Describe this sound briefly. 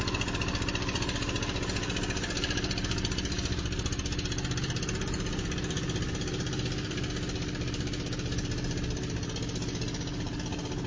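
Engine of a small passenger ferry boat running steadily.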